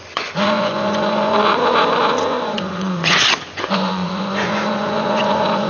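Domestic tabby cat growling in long, low, steady drones while guarding an item held in its mouth, with one sharp hiss about three seconds in between two growls. A single short click sounds just under half a second in.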